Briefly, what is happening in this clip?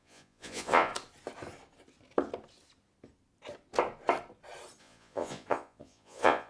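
Chef's knife chopping courgette on a wooden cutting board.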